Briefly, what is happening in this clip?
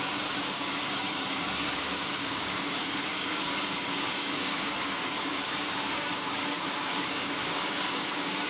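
Band sawmill running steadily while its blade saws lengthwise through a thick slab of hardwood, a continuous machine hum and cutting noise.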